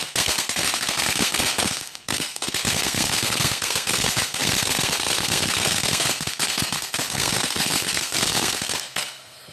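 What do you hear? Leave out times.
Consumer ground fireworks: a fountain hissing steadily.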